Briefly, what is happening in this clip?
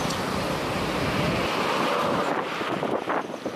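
Steady rushing background noise.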